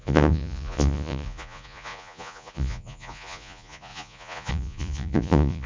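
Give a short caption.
Irregular wooden knocks and thuds as cedar bench boxes are lifted, set down and fitted onto their frame, with footsteps on gravel.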